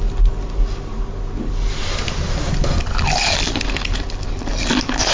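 Someone biting into and chewing a piece of crispy karaage, Japanese fried chicken with a crumbly potato-starch coating, which crunches loudly. The crunches start about one and a half seconds in and come thicker near the end.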